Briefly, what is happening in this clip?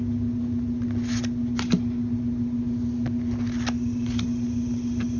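Pokémon trading cards being moved one behind another by hand: several short, soft swishes and clicks of card sliding against card, over a steady low hum.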